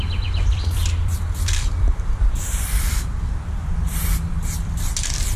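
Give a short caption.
Aerosol spray paint can hissing in many short bursts and a few longer ones as paint is sprayed onto a wall, over a steady low rumble.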